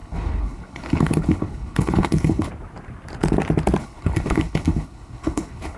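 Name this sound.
keyboard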